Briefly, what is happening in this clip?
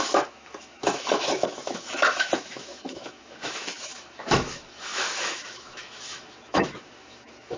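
Trading cards and their pack wrappers being handled on a table.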